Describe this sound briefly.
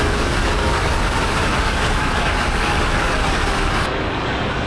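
Wind rush and road noise from an electric scooter ridden at about 45 mph, heaviest in the low end.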